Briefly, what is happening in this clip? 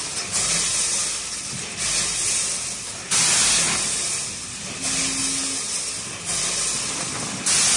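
14-head multihead weigher running with a load of metal springs: a continuous hissing metallic rattle.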